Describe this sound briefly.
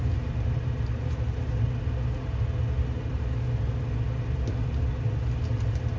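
A steady low machine hum.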